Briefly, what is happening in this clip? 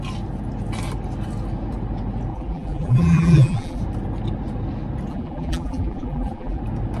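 A man chewing a fried chicken tender.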